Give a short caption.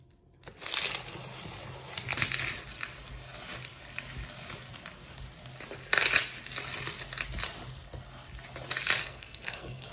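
Crisp mini ice cream cones being crunched and crushed in a meat grinder.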